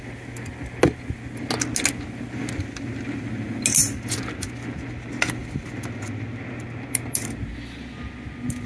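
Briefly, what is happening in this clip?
Irregular small metallic clicks and clinks of a screwdriver and loose nuts and washers against the steel bracket of a pinball drop-target assembly as it is taken apart by hand, with a few sharper clinks scattered through.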